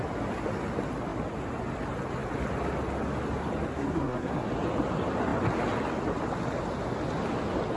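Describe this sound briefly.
Ocean surf: small waves breaking and washing in on a beach, a steady rush that swells with each wave.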